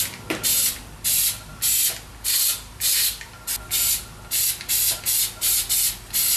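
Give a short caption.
Aerosol spray-paint can spraying.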